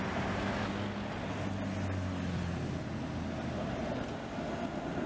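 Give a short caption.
Trams running along street tracks among city traffic: a steady rumble of steel wheels on rail mixed with passing cars.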